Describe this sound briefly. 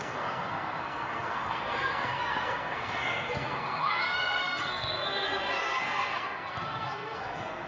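Indoor volleyball play in a large, echoing hall: sneakers squeaking on the wooden court, sharp slaps of the ball, and voices of players and spectators throughout.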